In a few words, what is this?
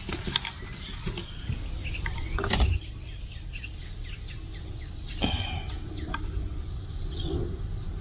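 birds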